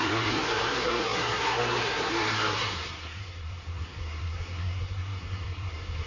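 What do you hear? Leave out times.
A 522 cubic-inch big-block Chevy V8 on an engine dyno, running hard under load with its pitch climbing gradually through a power pull.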